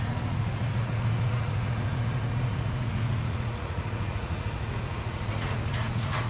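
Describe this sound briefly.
Diesel engine of a Peterbilt 320 McNeilus front-loader garbage truck running steadily as its hydraulic front forks lift a bin up over the cab, the engine note shifting a couple of times during the lift.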